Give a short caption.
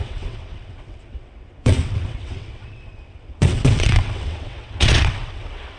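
Aerial firework shells bursting.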